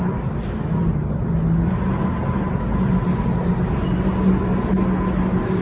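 Steady low hum and rumble of an underground railway platform, with a faint, thin, high steady tone above it.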